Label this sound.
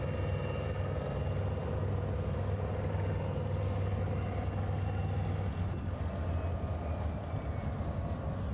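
vehicle engine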